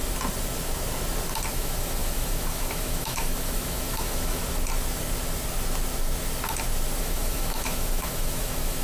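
Computer mouse clicking about ten times at irregular intervals, some clicks in quick pairs, over a steady low electrical hum.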